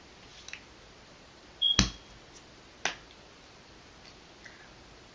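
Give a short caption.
Sharp slaps of hands against each other or the body while signing.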